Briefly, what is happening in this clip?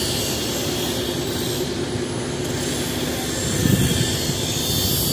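Heavy construction machinery running steadily.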